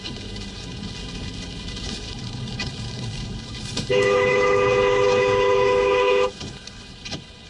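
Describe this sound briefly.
Two-note car horn blown in three long blasts.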